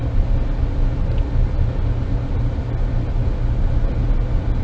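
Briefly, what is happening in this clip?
Steady low rumble of running machinery, unchanging throughout, with a constant hum over it.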